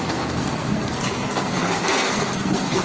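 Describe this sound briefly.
Water splashing and churning from a swimmer doing combat sidestroke: arm pulls and scissor kicks stirring the surface, with irregular splashes on top of a steady wash.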